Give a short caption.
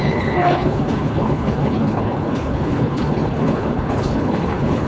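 Electric airport express train under way, heard inside a passenger car: a steady rumble of wheels on the track with a low hum.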